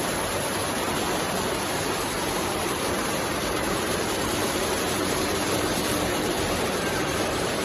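Steady machine noise of a running post-pasteurizer, cooling and drying line, a constant rush with a faint hum under it.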